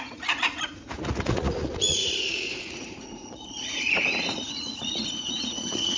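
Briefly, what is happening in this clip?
Birds chirping in runs of short rising and falling calls.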